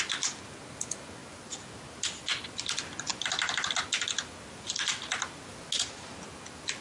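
Typing on a computer keyboard: irregular runs of key clicks with short pauses between them, the longest run about two to four and a half seconds in.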